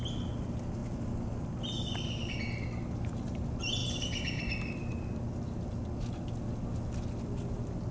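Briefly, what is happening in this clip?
Bald eagle calling: two short high notes.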